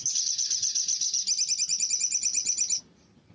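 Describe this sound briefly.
Male sunbird singing: a run of sharp single chirps and swept notes.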